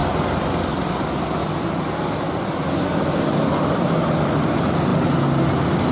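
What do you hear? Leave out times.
Heavy trucks running on a steep mountain road: a steady rumble of diesel engines and tyres, with passing car traffic.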